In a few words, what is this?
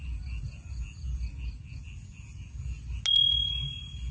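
bell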